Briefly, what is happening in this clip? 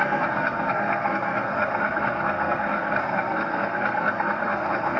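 Large-scale 3D-printed model Class 34GE diesel locomotive running steadily under load, held in place as it pulls against a drawbar force gauge in a dyno test.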